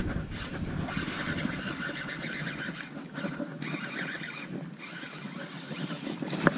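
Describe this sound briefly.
Gusty wind buffeting the microphone over choppy water, with a few short sharp clicks.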